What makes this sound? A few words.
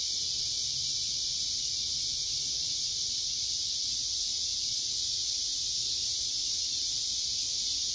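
hiss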